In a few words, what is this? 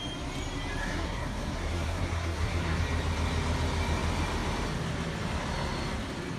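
diesel locomotive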